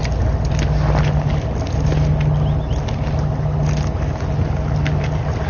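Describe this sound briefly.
A vehicle engine running at a steady idle, a low hum, with scattered faint clicks over it.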